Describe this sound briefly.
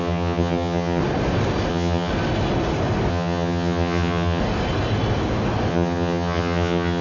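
Autorack freight cars of a passing CSX train rolling by close up: a loud, steady rumble of steel wheels on rail, with faint high wheel squeals now and then.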